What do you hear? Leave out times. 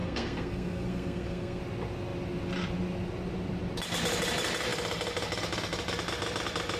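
Excavator-mounted hydraulic breaker pounding a concrete floor in rapid, continuous blows.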